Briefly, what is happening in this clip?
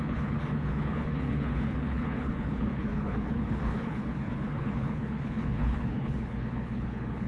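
Car engine and road noise heard from inside the cabin while driving: a steady low hum.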